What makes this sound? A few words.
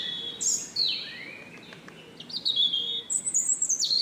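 bird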